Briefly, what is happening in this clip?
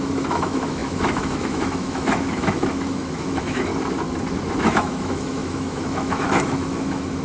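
Hyundai 220LC crawler excavator's diesel engine running steadily under load with a constant hum, as its steel bucket digs and scrapes into rocky earth.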